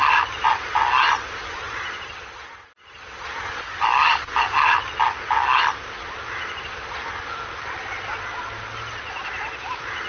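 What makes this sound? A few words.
heron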